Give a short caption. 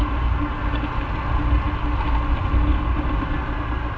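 Motorcycle engine running steadily while riding on city streets, over a heavy low rumble.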